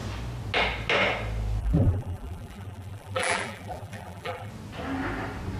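Steel parts of a double cardan driveshaft joint being handled at a bench vise: a few sharp metal clinks and knocks, the loudest a pair about half a second in and another about three seconds in, with lighter taps and a soft rustle near the end.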